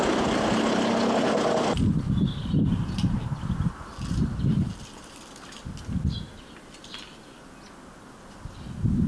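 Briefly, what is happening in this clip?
Small birds chirping.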